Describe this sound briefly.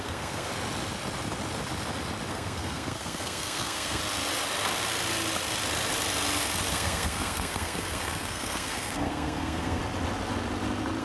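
Honda CB750 inline-four motorcycle engine running under way, buried in heavy wind noise on the microphone.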